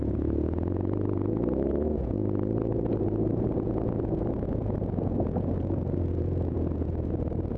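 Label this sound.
motorcycle engine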